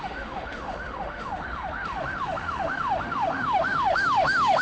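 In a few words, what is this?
siren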